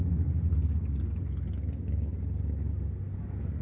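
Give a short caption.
Engines of several race cars revving and running as they drive one after another through a hairpin, with a steady low engine drone.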